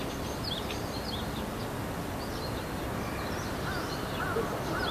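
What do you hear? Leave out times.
Birds calling.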